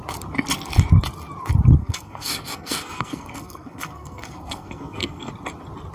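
Close-miked eating of chicken curry and rice by hand: chewing with many small mouth clicks, and two deep thumps about a second in that are the loudest sounds.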